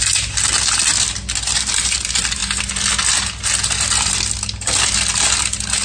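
Plastic wrapping crinkling and rustling as a rolled, packaged pie crust is handled and unwrapped, with a few brief pauses. A steady low hum runs underneath.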